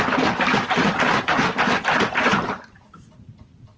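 Bottle of liquid plastisol being shaken hard by hand: a quick, even rhythm of sloshing strokes, about six a second, that stops a little under three seconds in.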